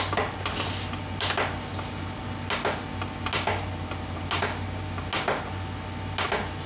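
Acer monitor's front-panel buttons clicking under a finger: about seven quick double clicks, roughly one a second, faint over a low steady hum.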